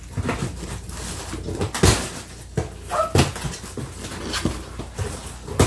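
Cardboard shipping box being opened and handled: rustling and a few sharp knocks of cardboard, the loudest a little under two seconds in. A pet parrot gives one short falling call about three seconds in.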